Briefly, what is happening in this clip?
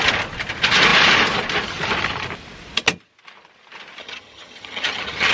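Tyvek house wrap rustling and crinkling as it is handled and pulled along the frame.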